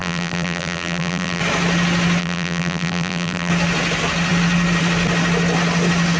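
A vehicle engine idling steadily, a constant hum that holds unchanged throughout.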